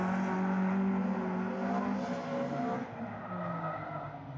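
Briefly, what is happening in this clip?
BMW E30 M3's four-cylinder engine revving up and down over and over as the car is driven hard through a tight course, with tyres squealing in the slides.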